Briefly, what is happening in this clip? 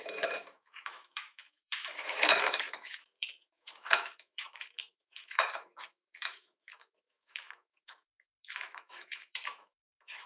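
Ice cubes clattering against a glass bowl as a wire whisk stirs them through khoa: irregular bunches of knocks and rattles.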